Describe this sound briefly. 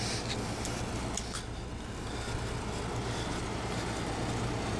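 Steady low hum of running vehicle engines.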